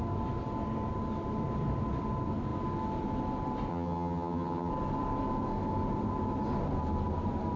KulturpalastKlang / culture palace, Warschau / Warsaw - wind in elevator tubes, extended version